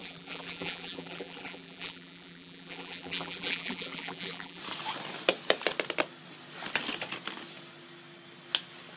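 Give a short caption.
Hollow plastic ball-pit balls clicking and rustling irregularly as a Shetland sheepdog puppy roots and scrambles among them.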